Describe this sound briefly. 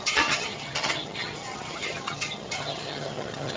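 Noodles sizzling in a hot wok while a metal ladle stirs and scrapes them.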